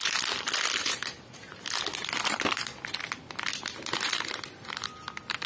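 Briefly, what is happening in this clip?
Clear plastic bag of LEGO bricks crinkling in irregular bursts as it is handled and opened, with the small plastic bricks clicking against each other as they spill out.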